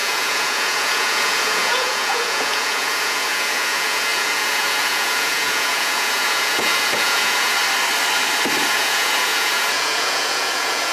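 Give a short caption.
Bee vacuum's motor running steadily.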